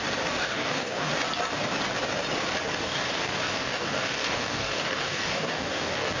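1934 Aveling & Porter steam road roller on the move, its engine and iron rolls and wheels on the ground making a steady noise.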